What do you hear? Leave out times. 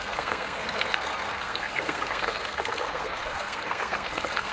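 Muddy rainwater runoff pouring over an edge into an eroded gully.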